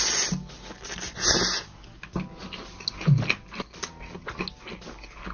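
A mouthful of dark stir-fried noodles being slurped in, a long slurp at the start and a shorter one about one and a half seconds in, then wet chewing with many small clicks.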